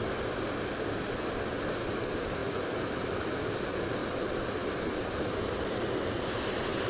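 Steady rushing noise of flowing water at a spillway, even and unbroken.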